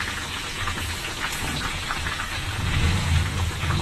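Masala-coated fish pieces deep-frying in hot oil in a wok: a steady sizzle with a few faint pops.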